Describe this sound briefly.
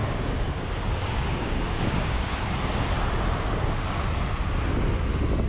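Sea surf washing onto the beach under strong wind buffeting the microphone: a steady, loud rush of noise, heaviest in the low end, without a break.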